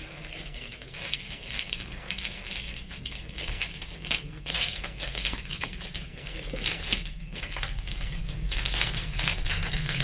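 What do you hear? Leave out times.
Grated roasted coconut and sugar being squeezed and pressed by hand on a steel plate: a crackly crumbling rustle with small scrapes and ticks against the metal.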